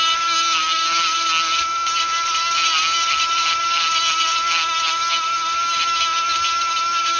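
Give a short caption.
Old Dremel 370 rotary tool running at a steady high whine while its ball-shaped burr grinds into a pine knot.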